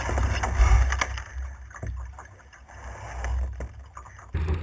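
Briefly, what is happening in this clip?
A Laser Radial dinghy sailing, heard from a camera mounted on the boat: water rushing and splashing along the hull under a low rumble of wind on the microphone. It starts quiet, swells to loud rushing.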